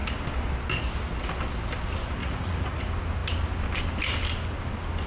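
Scattered light metallic clicks and scrapes from a stroller's front-wheel quick-release hardware as the silver security washers are worked out of the holes in the fork.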